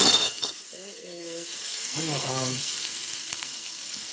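Shrimp and scallops sizzling in butter on a hot electric grill plate, a steady high hiss. A brief loud scrape and crackle of metal tongs comes about a quarter second in, as shrimp are turned.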